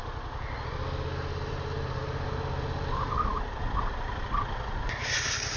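Yamaha MT-07's parallel-twin engine running steadily at low revs as the bike rolls slowly. About five seconds in, a broad rushing hiss joins it.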